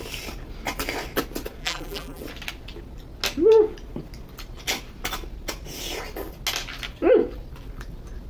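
Eating sounds of cooked snails being sucked out of their shells: a run of wet sucks, smacks and clicks of shells, with a short hum twice, about three and a half seconds in and near the end.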